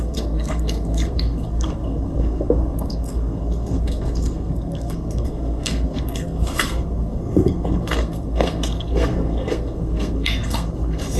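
A person chewing a mouthful of raw cucumber and rice, with scattered crisp crunches and wet mouth clicks.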